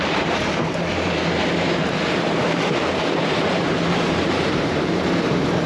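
Wind buffeting the microphone and sea noise aboard a small fishing boat in drizzle, over a low steady engine hum.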